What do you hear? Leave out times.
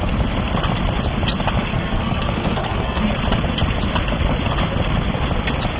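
Vintage vertical single-cylinder stationary engine with twin flywheels running steadily, a continuous knocking beat with sharp, irregular clicks over it.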